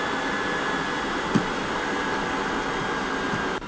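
Steady faint hiss with a light hum and no distinct work sounds, broken by one soft click about one and a half seconds in. The hiss drops abruptly just before the end.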